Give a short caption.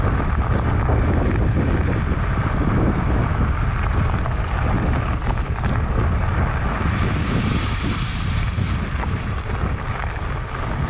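Fatbike tyres rolling over a loose, rocky gravel track, with many rattles and clicks from stones and the bike, and wind rushing on the microphone.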